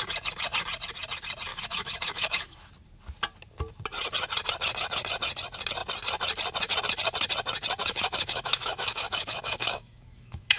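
A hand-held stone rubbed rapidly back and forth along the edge of a large curved metal cutting blade (a fansul), sharpening it. The scraping is fast and even, about six strokes a second, and stops briefly about two and a half seconds in and again near the end.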